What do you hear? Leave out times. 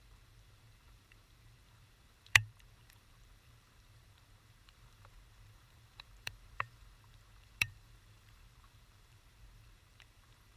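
Water drops striking the camera housing: sharp single ticks at irregular intervals, about seven in all.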